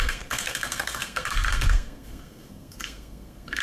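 Typing on a computer keyboard: a quick run of keystrokes for about two seconds, a pause with one short burst of keys, then typing again near the end.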